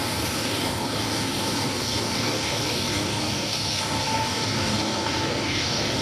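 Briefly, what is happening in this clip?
Loaded grain covered hopper cars rolling past on jointed rail.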